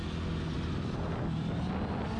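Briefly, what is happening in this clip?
Honda CB650R inline-four motorcycle engine running while riding at low speed, steady for most of the time.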